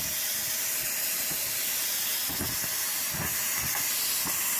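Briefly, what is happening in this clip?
Dyson vacuum running with its bare wand on carpet: a steady rushing hiss with a faint steady tone under it. Irregular short knocks and crackles come through it in clusters as clumps of lint, fluff and grit are sucked up the wand.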